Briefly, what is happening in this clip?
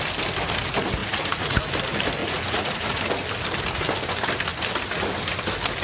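Heavy hail falling on the ground and on parked vans: a dense, steady noise of countless small impacts.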